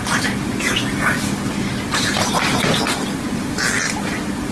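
A baby making short squeaky vocal sounds and breaths, with two sharp clicks about two and a half seconds in.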